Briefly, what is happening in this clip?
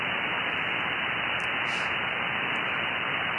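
Icom IC-7610 transceiver receiving an empty 20-metre frequency in upper sideband: a steady hiss of band noise through the receiver's narrow filter, with no station heard, so the frequency is clear.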